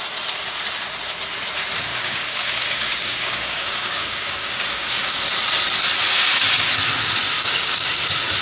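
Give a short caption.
HO-scale Mehano 2-6-0 Camelback steam locomotive and its cars running on sectional track: a fine, rattling whir of wheels and motor with tiny clicks and a low hum beneath.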